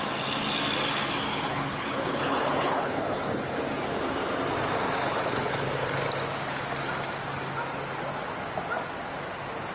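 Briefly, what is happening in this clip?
Road traffic passing.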